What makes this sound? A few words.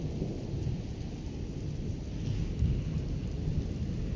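rainstorm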